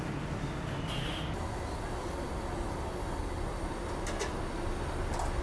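Steady roar of a roadside wok stall, the gas wok burner and street traffic together, with gravy being stirred in a large wok. Two short sharp clicks, about a second apart, come near the end.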